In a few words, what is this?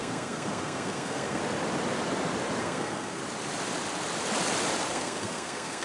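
sea water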